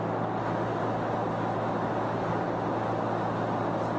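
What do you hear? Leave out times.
Steady cabin noise of a Boeing 747-400 airliner in flight: the drone of its four GE CF6-80C2 turbofans and rushing air, with a deep, even hum underneath.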